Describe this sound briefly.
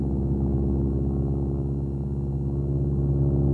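A steady low drone of several held tones layered together, unchanging throughout.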